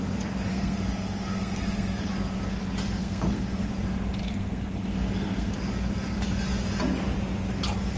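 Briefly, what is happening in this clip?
CNC 3D wire bending machine running with a steady hum, its bending head clicking now and then as it feeds and bends metal wire.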